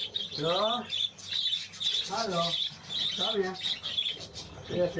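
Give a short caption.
A roomful of budgerigars chattering and chirping continuously. Over it, a man's voice makes about five drawn-out wordless sounds that rise and fall in pitch.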